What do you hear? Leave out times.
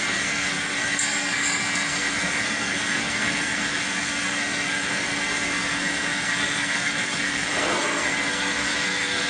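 Horizontal metal-cutting band saw running steadily, cutting through a bundle of steel bars for CO2 fire extinguisher cylinders.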